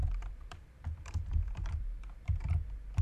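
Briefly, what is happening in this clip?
Typing on a computer keyboard: quick runs of keystroke clicks with soft thuds under them.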